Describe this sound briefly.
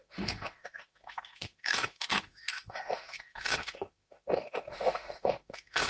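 Close-up chewing and biting of a large deep-fried puri, with many sharp crisp crackles as pieces are bitten off.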